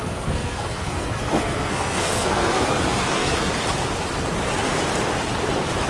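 Wind buffeting the microphone in a steady low rumble, over a constant wash of sea.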